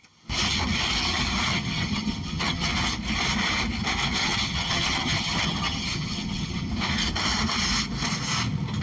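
Cyrrtec Profiturn 2865GC metal lathe switched on under half a second in, its geared headstock then running steadily at about 2000 rpm, freshly filled with ISO 46 bearing oil.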